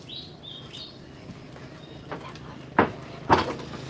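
Two sharp knocks of dishes or crockery being set down on a table, about half a second apart, past the middle.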